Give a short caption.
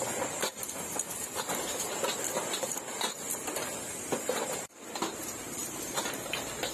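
Busy street-food stall clatter.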